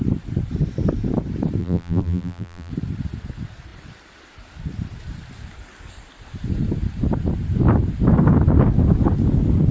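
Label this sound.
wind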